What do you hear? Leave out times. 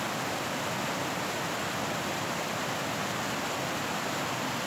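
Creek in flood, brown water rushing in churning rapids and pouring across a submerged road crossing: a loud, steady rush of water.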